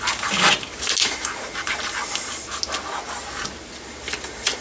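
Fingers rubbing and pressing clear vinyl transfer tape onto a painted wooden board: soft scratchy rubbing with scattered sharp clicks and crackles of the plastic film, the loudest just over a second in.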